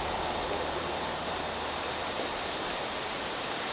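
Steady outdoor background hiss, even and unchanging, with no speech.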